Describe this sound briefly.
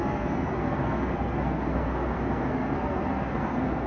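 Steady jet-engine and airflow noise inside the cabin of a Boeing 757 in flight.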